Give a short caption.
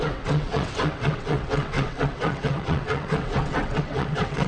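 Steam locomotive 58 311, a Prussian G 12 2-10-0, working hard with a train.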